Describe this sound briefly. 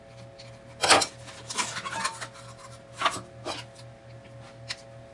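Kitchen scissors snipping through soft biscuit dough, a quick run of small snips and clicks over a steady faint hum.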